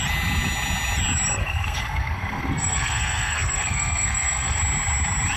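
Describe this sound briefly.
Hydraulic pump and servos of a 1/16-scale RC excavator whining as the boom and bucket work.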